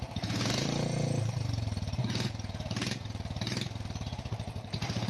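Royal Enfield Thunderbird 350X's single-cylinder engine running with a steady beat of firing pulses, revved up briefly about half a second in and again around five seconds. It is exhausting through the bend pipe fitted with a booster and packing, with no silencer bottle on yet.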